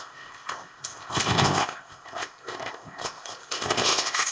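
A paper sticker packet being torn open by hand and the stickers inside handled, rustling and crackling in two bursts, about a second in and again near the end.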